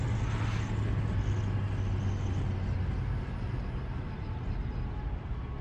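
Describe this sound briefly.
The truck's mildly built Chevy small-block V8, with an Edelbrock four-barrel carburetor and mild cam, heard from inside the cab at cruising speed: a steady engine drone under road and wind noise.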